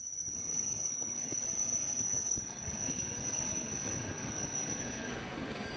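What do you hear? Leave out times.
Rhaetian Railway train running around the tight curve of the spiral viaduct, its wheels squealing on the curving rail over a steady running rumble.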